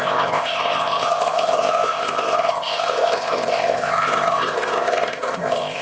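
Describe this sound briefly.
Scroll saw running steadily, its #12 blade sawing through a 1.5-inch-thick block of old pine on the first face of a compound cut.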